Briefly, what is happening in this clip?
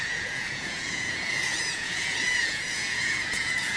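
A large flock of seabirds calling all together: a dense, unbroken chorus of many overlapping cries.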